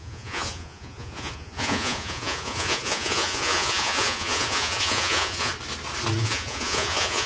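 Water boiling in a steel kadai with two blocks of instant noodles in it: a crackling, bubbling hiss that grows louder about one and a half seconds in.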